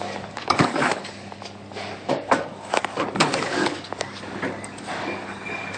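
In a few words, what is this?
electric motor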